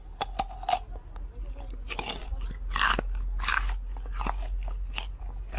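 Sika deer chewing food taken from a hand: a run of crisp, irregular crunches.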